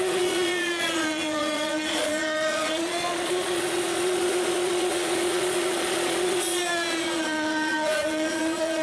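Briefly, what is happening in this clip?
A table-mounted wood router spins a tongue-cutting rail-and-stile bit at high speed.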